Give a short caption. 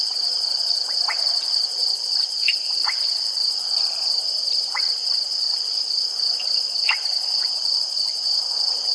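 Night insect chorus: a steady, high-pitched pulsing trill that does not let up.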